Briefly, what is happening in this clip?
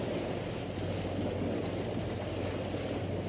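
Sea waves washing and splashing against jetty boulders, with wind buffeting the microphone and a steady low hum underneath.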